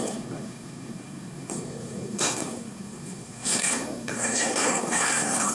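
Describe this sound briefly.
Handling noise as the meter's circuit board is moved about on the bench: light rustles and scrapes.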